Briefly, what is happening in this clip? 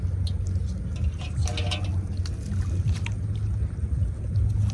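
Shallow water splashing and sloshing in short irregular bursts as people wade and lift branches out of it, over a steady low rumble.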